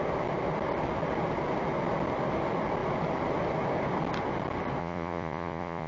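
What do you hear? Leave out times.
Inside the cabin of a Skoda Octavia RS 4x4 with the four-cylinder 2.0 TDI diesel, running flat out in sixth gear at about 4,000 rpm and well over 200 km/h: a steady, loud mix of engine drone, wind and tyre noise.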